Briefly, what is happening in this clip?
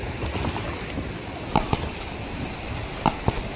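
Steady outdoor wind and surf noise at a rock-pool beach.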